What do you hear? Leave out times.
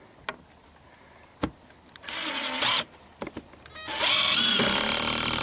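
Hitachi cordless impact driver sinking a Cortex screw into a composite deck board.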